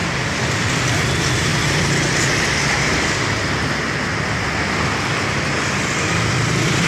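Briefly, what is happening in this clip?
Steady road traffic, mostly motorcycles with some cars and a minibus, passing one after another: a continuous low engine hum with each vehicle swelling and fading as it goes by. A brief lull comes late on before the traffic builds again.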